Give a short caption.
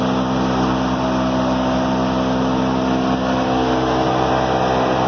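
The four Wright R-1820 Cyclone nine-cylinder radial engines of a B-17G Flying Fortress droning steadily in flight, heard from inside the bomber's Plexiglas nose, with a steady hiss over the drone. The pitch of the engine tones shifts slightly a couple of times.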